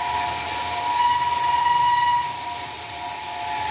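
RMT S-FAB CM 30-31 column bandsaw cutting through 27-inch ductile iron pipe: a steady high whine over a hiss, getting louder for about a second in the middle.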